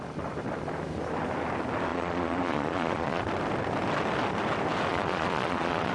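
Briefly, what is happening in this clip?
Motorcycle riding at speed: wind buffeting the microphone over a faint engine note.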